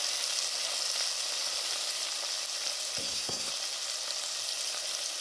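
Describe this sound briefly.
Pieces of smoked beef and fried onions sizzling in hot oil in an aluminium saucepan.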